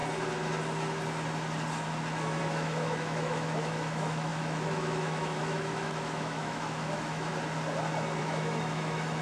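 A household appliance motor running with a steady low hum and an even rush of air, with a few faint short squeaks over it.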